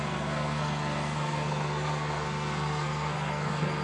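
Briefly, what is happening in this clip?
Engine of a self-propelled boom sprayer running steadily as the machine drives along spraying.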